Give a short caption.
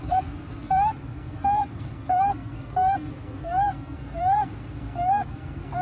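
Newborn's cry.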